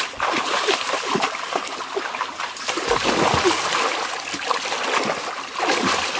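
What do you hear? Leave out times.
Repeated irregular splashing in a shallow rocky stream as a person wades and lunges with hands and body in the water, grabbing for fish, over the steady trickle of running water.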